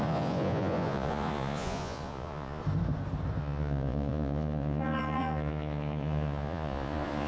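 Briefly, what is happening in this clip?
Heavy diesel lorries running as they drive past one after another.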